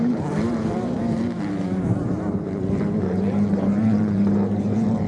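Off-road motorcycle engines running, the note wavering up and down as the throttle is blipped, then holding steadier and louder in the last couple of seconds.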